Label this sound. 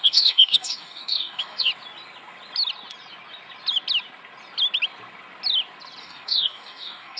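white-eye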